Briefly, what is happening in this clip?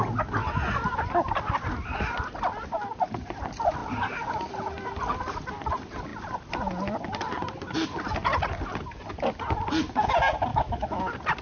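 A flock of chickens and roosters clucking busily as they crowd in to be fed.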